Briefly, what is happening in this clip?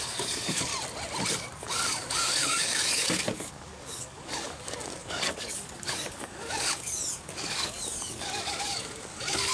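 Electric RC rock crawler's motor and geartrain whining as it creeps and climbs over rocks, the pitch rising and falling with the throttle, with short clicks and scrapes of the tires and chassis on stone.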